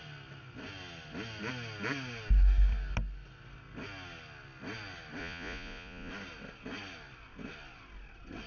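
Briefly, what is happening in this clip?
Dirt bike engine revving up and easing off again and again, its pitch climbing in short runs as the rider works the throttle and gears over a rough trail. Knocks and clatter from the bumpy ground run through it.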